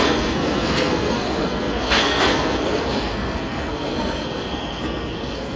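New York City subway train running past, its wheels clacking over rail joints, the rumble easing off as the train pulls away. A faint high wheel squeal comes in about halfway through.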